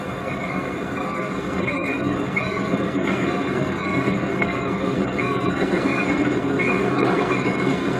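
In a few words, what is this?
model train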